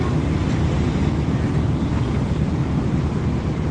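Steady low rumbling outdoor background noise with no distinct events.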